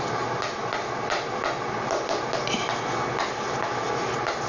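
Chalk clicking and tapping on a chalkboard as words are written, a string of sharp irregular ticks about two a second.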